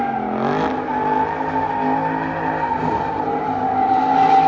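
A car's tyres squealing in one long steady screech over its running engine, the sound of a car drifting.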